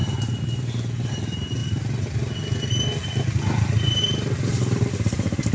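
Two 125 cc trail dirt bikes running at low speed as they climb a forest trail, their engines growing a little louder as they come closer.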